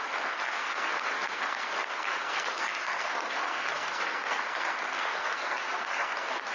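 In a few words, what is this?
audience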